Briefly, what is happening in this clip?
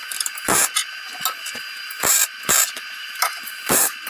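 MIG welding along a classic Mini's steel sill: irregular sharp crackles and pops over a steady high hiss.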